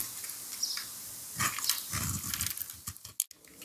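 Soft, scattered scraping of a utility-knife blade and gloved hands on a bar of soap, with a couple of light shaving strokes in the middle and a brief near-silent pause near the end.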